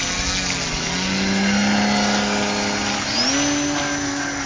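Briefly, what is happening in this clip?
Electric motor and propeller of a Flyzone Switch RC floatplane running at high throttle on its takeoff run across the water.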